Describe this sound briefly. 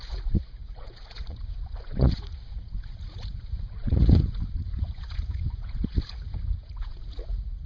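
Wind buffeting the microphone of a camera mounted on a kayak, in irregular gusts, with water sloshing against the kayak's hull.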